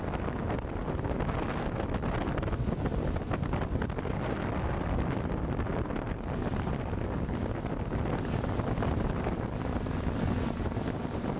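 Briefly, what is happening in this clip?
Multirotor drone's motors and propellers running while it hovers, heard through the camera on board, with wind buffeting the microphone.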